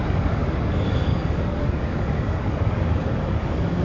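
Steady road and traffic rumble of a motorcycle ride, with no clear rise or fall in engine pitch.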